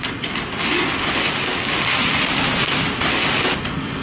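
Rustling and crinkling of sterile wrapping material as a wrapped surgical pack is handled and unfolded, with a few small clicks near the start and the rustling growing louder from about a second in.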